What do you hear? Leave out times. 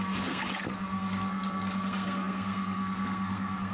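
Steady electrical hum of a machine running in a room, with a few short light knocks.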